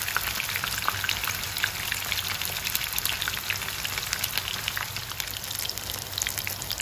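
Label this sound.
frying oil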